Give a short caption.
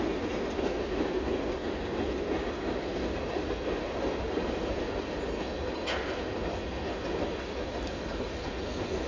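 Freight train cars, covered hoppers and boxcars, rolling across a steel railroad trestle in a steady, unbroken rumble.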